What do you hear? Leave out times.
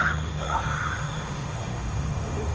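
Bird calls.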